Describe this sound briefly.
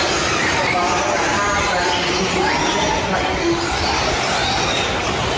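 Electric 1/8-scale RC truggies racing on a dirt track: several electric motors whining, rising and falling in pitch as they accelerate and brake. Voices can be heard underneath.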